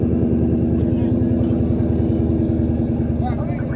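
A vehicle engine idling steadily, its low, even pulsing unchanged throughout, with voices starting up faintly near the end.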